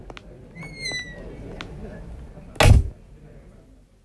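A few faint clicks and a short falling squeak, then a glass-panelled door shuts with a single sharp thud about three seconds in.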